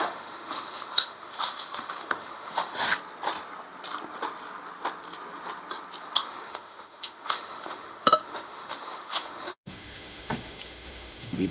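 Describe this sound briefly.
Close-miked eating sounds: wet chewing and lip smacking on fried beef tripe and rice, a dense, irregular run of sharp smacks and clicks.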